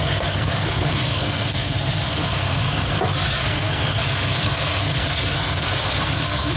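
Chicken strips, bell peppers and onion sizzling in sauce in a nonstick wok as a spatula stirs them, with two light taps of the spatula on the pan, over a steady low hum.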